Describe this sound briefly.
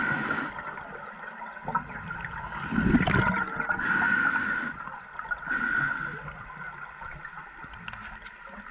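Scuba diver breathing through a regulator underwater.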